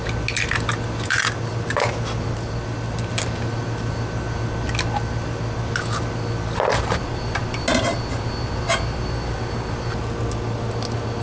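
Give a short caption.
Eggs being cracked and handled against stainless steel bowls: sharp taps and metallic clinks at irregular intervals.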